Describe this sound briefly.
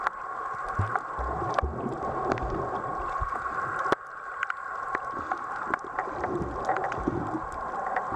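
Underwater sound through a waterproof compact camera's sealed microphone: muffled water noise with bubbly gurgles and a constant scatter of sharp clicks and crackles, over a steady thin tone.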